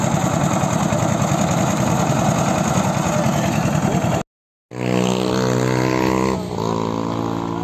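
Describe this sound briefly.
A loud engine running steadily, with a lot of rushing noise.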